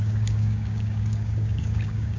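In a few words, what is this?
motorboat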